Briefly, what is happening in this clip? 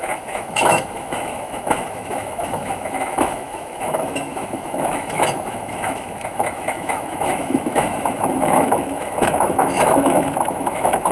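Small steam locomotive on the move, heard from its footplate: a steady running rumble with clanks and knocks at uneven intervals from the wheels and motion.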